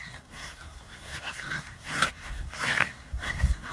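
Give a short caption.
Two pugs play-wrestling, making short, scattered dog noises.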